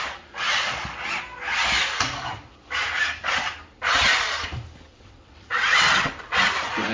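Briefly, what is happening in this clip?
Drive motors and gearing of a 1/16-scale six-wheel-drive RC military truck whirring in short full-throttle bursts, about a dozen, stopping and starting as it is skid-steered over carpet.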